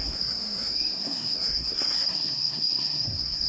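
Insects shrilling, one steady high-pitched tone that does not break, with a few low thumps near the end.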